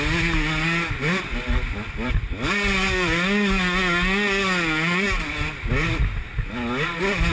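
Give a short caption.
Motocross bike engine revving hard and backing off over and over as it is ridden round a dirt track: the pitch climbs in long pulls and drops at each shift or throttle release. It is heard from a helmet-mounted camera, with wind rumbling on the microphone.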